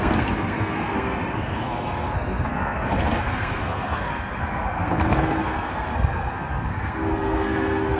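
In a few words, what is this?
train horn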